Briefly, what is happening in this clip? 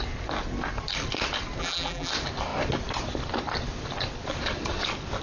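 A person chewing and biting close to the microphone while eating meat curry with dal puri by hand: many irregular wet mouth clicks and small crunches.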